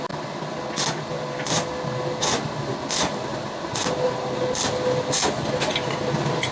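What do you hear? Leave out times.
Tack welding a steel-strip motorcycle footrest.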